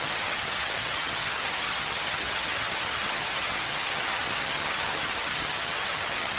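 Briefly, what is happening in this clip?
Airflow rushing over the microphone of an action camera carried on a flying FPV model plane: a loud, steady hiss.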